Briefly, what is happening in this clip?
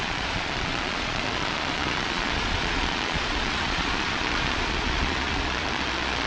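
Steady rushing of Tvindefossen waterfall, water cascading down a tiered rock face.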